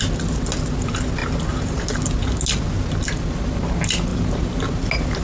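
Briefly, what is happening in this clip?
Close-miked eating of roast chicken: biting into the meat and chewing, with many short wet smacks and clicks.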